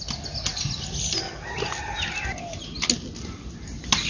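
Chickens clucking faintly, with a few sharp knocks; the loudest knock comes about three seconds in.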